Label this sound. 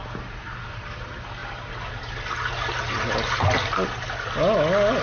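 water splashing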